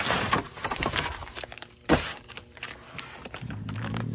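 Crinkling and rustling of packaging being handled, with irregular small clicks and one sharper knock about two seconds in.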